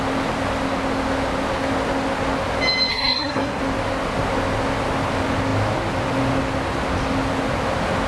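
Steady whir and hum of large electric fans running. A brief high-pitched tone sounds about two and a half seconds in.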